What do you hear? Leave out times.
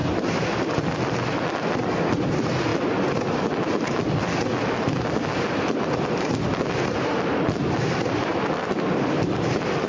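Aerial fireworks shells bursting in a dense, unbroken barrage, their bangs running together into a continuous loud crackle.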